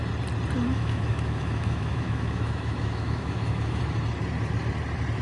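Fire engine's diesel engine idling, a steady low rumble.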